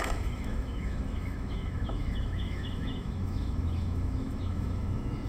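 One sharp metallic click about half a second in, from a screwdriver working the small screw that holds the float pin on an aluminium small-engine carburetor; the rest is quiet hand-tool work.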